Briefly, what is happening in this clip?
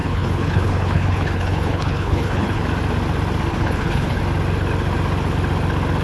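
Farm tractor engine running steadily while the tractor is driven.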